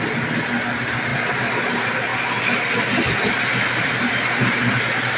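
Lionel three-rail O-gauge model train running past: a steady motor hum and the rolling of its wheels on the track, growing a little louder from about two and a half seconds in as the cars go by close at hand.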